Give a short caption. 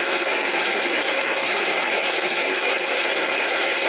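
Husqvarna 266 XP two-stroke chainsaw running on its freshly rebuilt carburetor.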